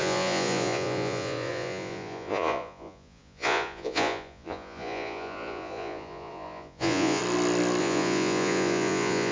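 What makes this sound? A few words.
espresso machine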